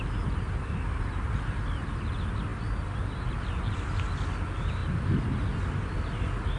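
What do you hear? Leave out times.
Small birds chirping and twittering in quick short notes, over a steady low rumble with occasional gusts of wind on the microphone.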